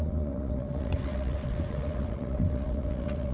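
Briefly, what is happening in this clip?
Interior of a city bus on the move: steady engine and road rumble with a constant whine, and a few sharp knocks and rattles from the body.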